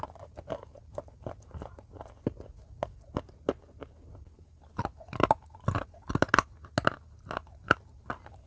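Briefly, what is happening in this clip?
Close-up crunching of lumps of grey-green clay being bitten and chewed.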